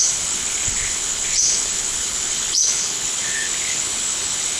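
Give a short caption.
Outdoor ambience: a steady high-pitched insect drone.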